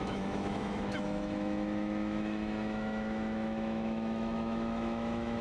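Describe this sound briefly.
BMW 525i E34's 24-valve straight-six, heard inside the cabin under hard acceleration on track.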